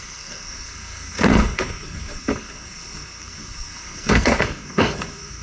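Homemade wooden pipe spool turning on a tractor loader as black poly water pipe is pulled off it, creaking and knocking in two short bursts about three seconds apart, over a steady high insect drone.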